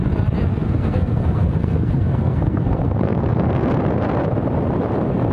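Heavy wind noise on the microphone from riding on a moving scooter, with a man talking under it.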